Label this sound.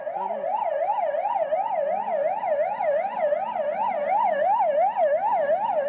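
siren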